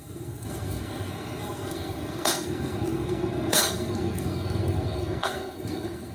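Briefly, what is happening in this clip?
A spoon stirring thick ground urad dal batter in a bowl: a low steady churning, broken by about six sharp clinks as the spoon knocks the side of the bowl.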